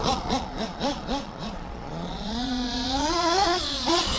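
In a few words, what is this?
nitro engine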